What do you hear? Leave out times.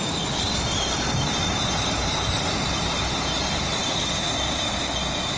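Alstom Coradia LINT diesel multiple unit running into the station and past along the platform, its engine and wheels making a steady rumble.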